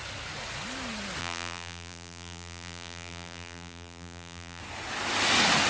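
Small waves washing onto a sandy beach: a gentle swell of surf about a second in, then a louder wave breaking and washing up the sand near the end.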